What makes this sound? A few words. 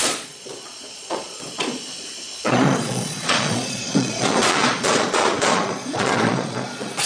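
air hose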